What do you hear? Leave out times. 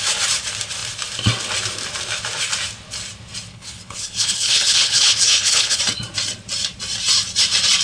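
Shaving brush lathering shaving soap onto a bearded face.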